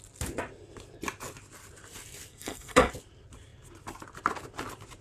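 Hands pulling open a small cardboard packaging box: cardboard scraping and rustling, with a few sharp handling clicks. The loudest is about two and a half seconds in, and another comes near the end.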